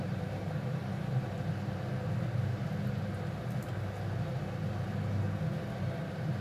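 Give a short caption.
A steady low hum, with chhana balls frying in oil in a kadai beneath it.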